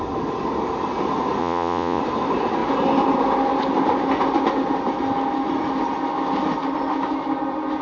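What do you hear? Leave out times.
ICF electric multiple unit (EMU) local train passing close by.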